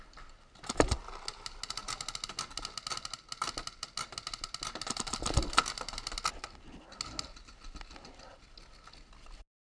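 Paintball guns firing in fast strings of sharp pops, many a second, with two heavier thuds, one about a second in and one about halfway through. The shooting stops abruptly near the end.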